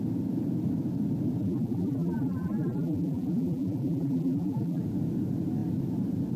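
Steady low rumble of airliner cabin noise in flight, engine and airflow heard from inside the cabin during the descent to landing.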